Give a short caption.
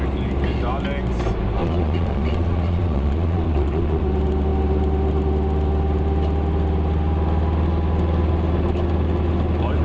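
Goggomobil's air-cooled two-stroke twin engine running steadily under way, heard from inside the little car's cabin.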